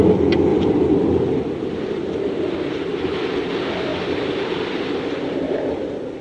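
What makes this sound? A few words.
wind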